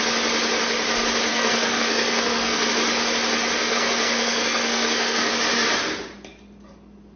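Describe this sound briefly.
Single-serve blender motor running steadily, blending a shake of milk, banana and ice cubes.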